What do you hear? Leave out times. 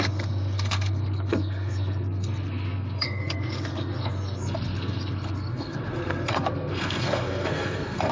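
Scattered small metallic clicks and clinks of steel bolts and hand tools as the water pump's mounting bolts are started on their threads by hand.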